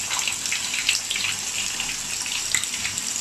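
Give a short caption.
A masala-coated pomfret (avoli) frying in a pan of hot oil: a steady sizzle with fine crackles and pops.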